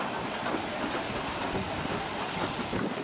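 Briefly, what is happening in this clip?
Passenger coaches rolling past, their wheels clicking rhythmically over the rail joints.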